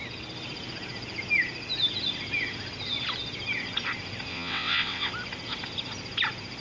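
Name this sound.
birds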